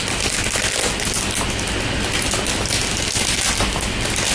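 Foil wrapper of a Topps Chrome trading card pack crinkling as it is torn open by hand, with the crackling thickest in the first second.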